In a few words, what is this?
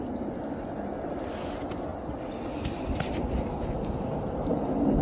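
ambient rumble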